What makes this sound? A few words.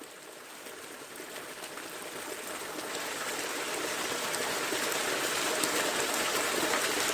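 spring water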